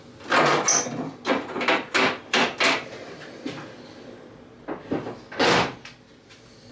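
A run of sharp metallic knocks and clanks under the raised bonnet of an Austin Metro, then the bonnet brought down and shut with one loud thump about five and a half seconds in.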